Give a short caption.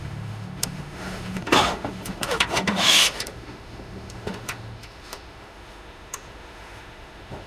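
Camp gear being handled and set up.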